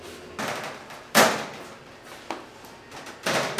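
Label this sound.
oven fan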